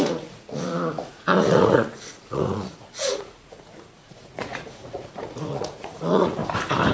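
Rhodesian Ridgeback puppies, about six weeks old, growling at each other in play-fighting, in short bursts about half a second long. There is one higher squeal about three seconds in, a quieter stretch after it, and a louder run of growls near the end.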